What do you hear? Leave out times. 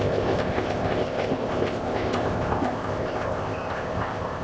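An articulated electric tram passes close by: its wheels clatter over the rail joints and it gives a steady whine.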